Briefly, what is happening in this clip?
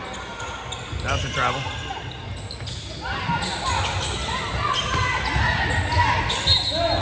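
Basketball game sounds in a large gym.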